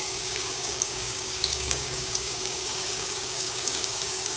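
Fish pieces frying in oil in a pan, sizzling faintly and steadily with a few small crackles and pops.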